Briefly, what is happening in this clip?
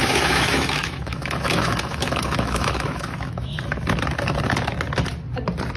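Dry cat kibble pouring from a bag into a plastic storage bin.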